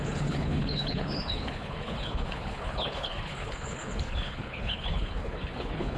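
Small birds chirping faintly, a scatter of short high calls every second or so, over a steady low outdoor background.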